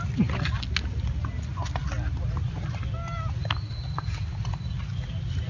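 Two short, high squeaky calls from a young long-tailed macaque, one right at the start and another about three seconds later, over a steady low rumble.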